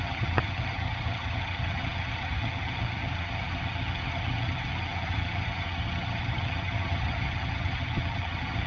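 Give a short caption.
Steady underwater ambient noise heard through a submerged camera: a constant low engine-like hum with a hiss above it, and a few faint clicks.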